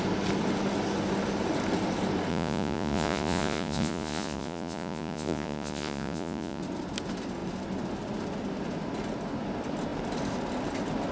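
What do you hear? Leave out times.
Car driving, heard from inside the cabin: steady engine hum and road noise.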